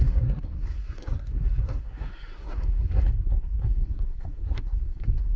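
Wind buffeting the microphone in an uneven low rumble, with scattered small knocks and water slaps against a small boat's hull. A brief higher-pitched sound comes near the end.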